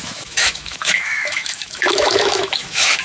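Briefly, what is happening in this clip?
Water splashing and dripping in a metal basin as leafy greens and a white radish are washed by hand, with irregular splashes and knocks against the basin.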